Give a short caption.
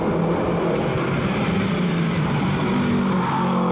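Subaru Impreza's flat-four engine pulling hard at high revs.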